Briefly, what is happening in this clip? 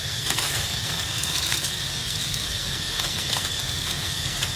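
Steady, high-pitched insect chorus over a low rumble.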